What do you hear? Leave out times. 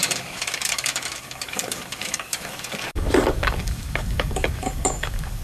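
Dry soybeans rustling and clicking as fingers pick through them on the auger hopper's wire grate.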